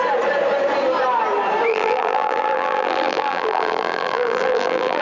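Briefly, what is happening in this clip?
Many voices at once in an indoor swimming-pool hall, with spectators talking and calling out over each other in a steady babble throughout a swimming race.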